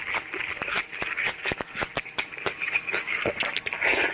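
Close-up eating sounds of ripe mango pieces: many short wet smacks and clicks of lips and mouth while chewing, with a louder noisy stretch about four seconds in.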